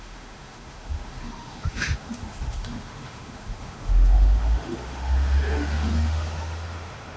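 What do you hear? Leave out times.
Small hand file scraping at a thin metal bracket.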